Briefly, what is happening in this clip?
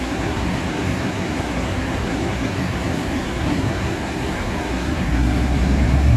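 Water rushing steadily over the gates of a river dam spillway.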